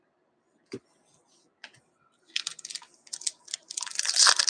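A few soft clicks of cards being handled, then a foil trading-card pack wrapper crinkling, growing loud in the last second or so as it is worked open.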